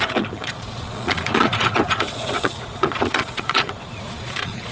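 A quick irregular series of sharp clicks and knocks, about ten in all: plastic scooter bodywork and small screws being handled during work on a Vespa LX rear fender.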